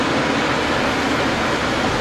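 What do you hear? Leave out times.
A car driving on a wet road: steady tyre and road noise with the engine underneath.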